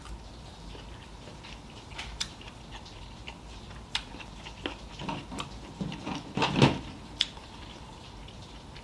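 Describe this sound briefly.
Close-miked chewing of a mouthful of sauce-coated broccoli: soft wet mouth clicks and crunches.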